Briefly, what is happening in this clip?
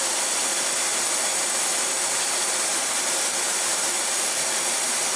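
DMG Mori Seiki DMU 50 five-axis machining center running, its spindle turning at about 3,800 RPM with a steady hiss and faint hum, while the tilting rotary table moves between positions.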